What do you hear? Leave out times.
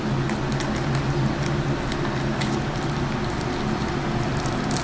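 Thin clear plastic packet crinkling and crackling in the hands as it is worked open, a scatter of small irregular crackles. A steady low hum runs underneath.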